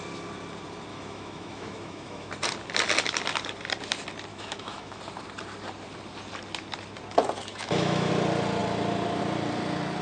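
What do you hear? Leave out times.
Plastic packaging crinkling in two short spells, with a click or two between them.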